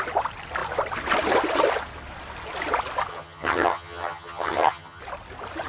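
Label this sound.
water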